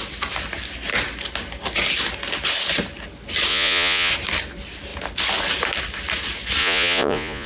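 Thick cardstock pages of a handmade journal being turned and handled: soft paper rustles and slides, a tag drawn from a page pocket, and a few light clicks, the sharpest about a second in.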